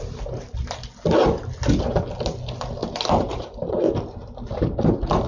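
Shrink-wrapped cardboard trading-card box being handled: the plastic wrap crinkles and crackles in irregular bursts, with a few louder snaps and knocks from the box.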